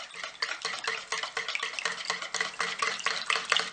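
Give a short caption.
A metal utensil whisking a liquid mix of milk, oil, egg and salt in a plastic bowl.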